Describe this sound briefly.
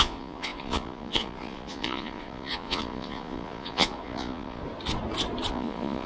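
A hoof pick scraping and clicking against a pony's hoof and metal shoe as the hoof is picked out, in a series of sharp, irregular strokes.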